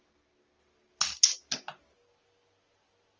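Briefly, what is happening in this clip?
Automatic wire stripper working on a thin two-core 0.75 mm² wire: a small click.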